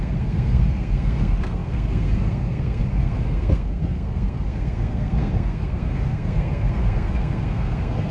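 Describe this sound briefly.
Steady low engine and road rumble of a car cruising on a highway, heard from inside the cabin.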